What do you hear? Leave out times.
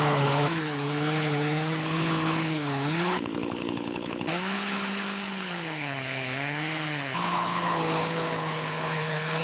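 Poulan gas chainsaw cutting into the trunk of a silver maple, its engine pitch dipping and recovering again and again as the chain bogs in the wood.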